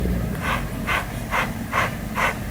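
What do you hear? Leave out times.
Grooming brush stroking through a cat's belly fur, each stroke a short scratchy brush.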